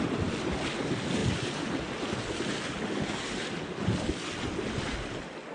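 Small creek's water rushing and churning in a steady flow close to the microphone.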